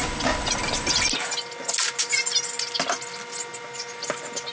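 Masking tape being handled and pressed down over a flattened piece of aluminium can: a few faint crackles and clicks, with a low steady hum under them.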